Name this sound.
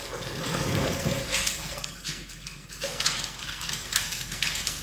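water tap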